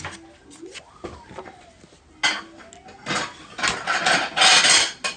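Metal hard-drive caddy and a 2.5-inch laptop hard drive being handled and fitted together: scattered clicks, then several bursts of metallic rattling and scraping, the loudest about three and a half to four and a half seconds in.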